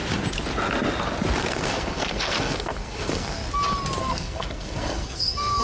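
Crunching and rustling in snow, then a dog whining: a short high whine about three and a half seconds in and a longer one near the end that slides down in pitch.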